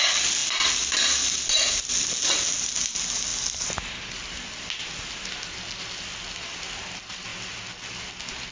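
Chopped garlic, onion, ginger and green chilies sizzling in a little oil in a nonstick frying pan, with a spoon scraping and stirring them about twice a second. The stirring stops about three and a half seconds in, and the sizzle goes on alone, quieter.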